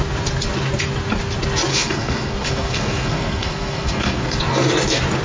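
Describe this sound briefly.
Close-up eating sounds: a person chewing and sucking braised fish, with chopsticks clicking against a bowl and four or five short slurps, over a steady low hum.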